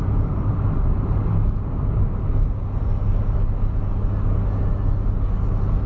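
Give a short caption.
Car driving along a highway, heard from inside the cabin: a steady low drone of engine and tyre noise.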